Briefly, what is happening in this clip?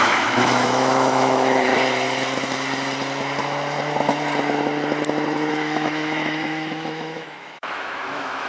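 Rally car engines running at high revs as cars pass on a snowy stage, in three separate passes cut together abruptly. The first is a Volvo 240 saloon rally car.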